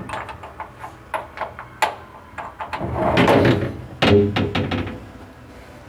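Small metal clicks and knocks as shelf hooks and a heavy metal shelf are shifted and reseated inside a garage cabinet, the shelf sitting one hook position off. Irregular taps, with a louder cluster of knocks about halfway through.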